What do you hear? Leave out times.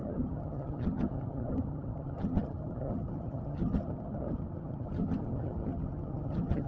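Steady low rumble of a car driving on a snow-covered road, heard from inside the cabin.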